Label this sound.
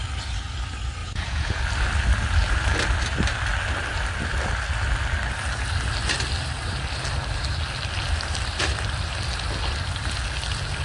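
frying bacon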